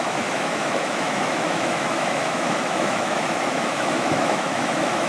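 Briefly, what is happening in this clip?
River whitewater rushing steadily through rapids below a low concrete weir, a constant even roar of churning water.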